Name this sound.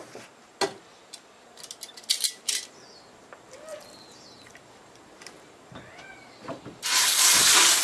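frying meat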